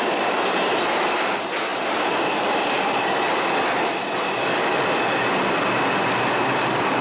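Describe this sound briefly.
Bombardier R142 subway train pulling into an underground station and slowing to a stop. It makes a loud, steady rush of wheels and running gear with clacks over the rail joints.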